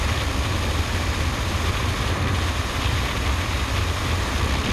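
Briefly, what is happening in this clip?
Loud, steady rush of freefall wind buffeting a skydiver's helmet-camera microphone, a deep unbroken roar that stays flat throughout.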